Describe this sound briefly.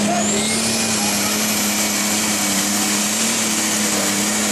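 Super stock pulling tractor's turbocharged diesel engine revving up and running at full throttle through a pull.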